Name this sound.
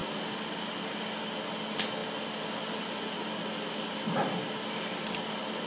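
room noise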